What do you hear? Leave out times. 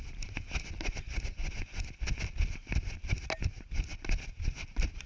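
Wind rumble and irregular knocking thumps from movement on a worn action camera's microphone as the wearer moves about, over a steady high hiss.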